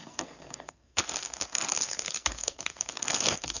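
Plastic packaging crinkling and rustling close to the microphone, fainter at first and then loud and busy from just over a second in.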